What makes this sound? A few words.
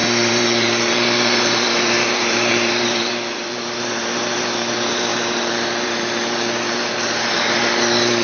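vane pump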